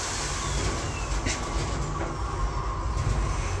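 Kone passenger lift car travelling between floors, heard from inside the car: a steady low rumble and hum from the ride.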